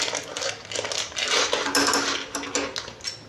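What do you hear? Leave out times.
Plastic bag of chilli flakes crinkling and rustling as it is handled, with clinks of a glass jar and its lid on a stone countertop.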